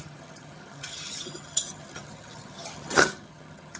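Stainless steel plates clinking as one is turned upside down onto a larger one: a few light clinks, then a louder clank about three seconds in and a sharp knock at the very end.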